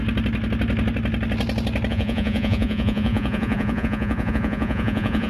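Small fishing boat's engine running steadily with the boat under way, an even, unchanging engine note.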